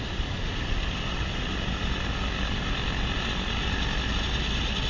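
Kubota B2650 diesel compact tractor running a front-mount snowblower at a distance: a steady low engine rumble under a continuous hiss, the hiss growing a little stronger in the second half.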